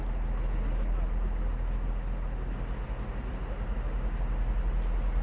Bhf Süd, Köln - friday night, various traffic
Bahnhof Süd Köln at night, small train station, various traffic: trains, trams, cars and pedestrians
(tech: sony pcm d50, audio technica AT8022)
Cologne, Germany, 9 March 2012, 22:45